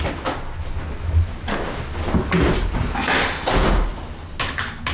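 Scattered thumps and rustles of movement in a small office, the loudest a dull thud about three and a half seconds in. Then a few quick computer keyboard clicks.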